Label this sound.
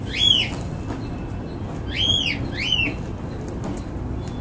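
cockatiel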